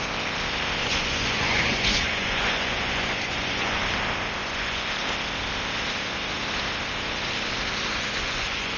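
A steady, even hiss of outdoor noise with no speech.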